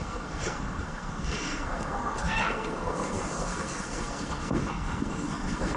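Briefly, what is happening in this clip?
Backyard hens clucking softly now and then while pecking at a carved pumpkin.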